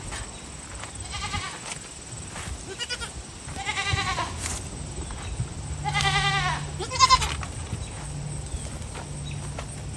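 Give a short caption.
Goat kids bleating again and again, a dozen or so wavering calls from several animals, some overlapping, with a few knocks in between.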